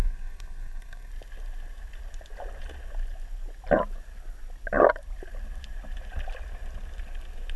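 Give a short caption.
Underwater ambience picked up by a camera in a waterproof housing: a steady low rumble with a faint steady hum above it and scattered small clicks.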